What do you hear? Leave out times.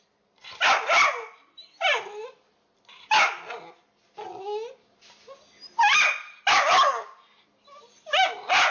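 Ten-month-old dachshund-chihuahua mix puppy barking, annoyed that her food has been left on the counter. Sharp barks come in quick runs of two to four.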